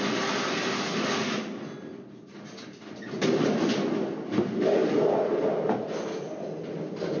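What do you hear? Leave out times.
Cordless drill driving a hole saw through a steel sheet.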